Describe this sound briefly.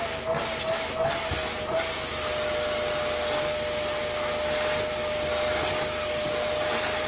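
Vacuum cleaner running, its hose nozzle drawn along the fur-edged cut seam of a mink coat.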